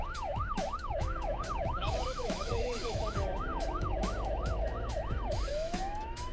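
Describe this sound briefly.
Fire engine's siren heard from inside the cab over the truck's engine and road noise.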